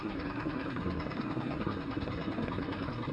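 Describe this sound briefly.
Small Mercury outboard motor running steadily at slow trolling speed, pushing the boat along.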